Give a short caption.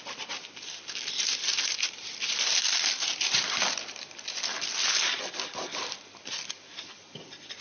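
Crumpled metallic transfer foil crinkling as it is pressed and rubbed over paper in irregular bursts, transferring gold and silver onto the glued areas of the painting.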